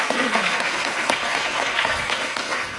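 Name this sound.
applause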